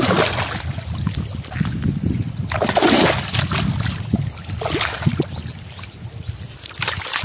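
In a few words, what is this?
fish splash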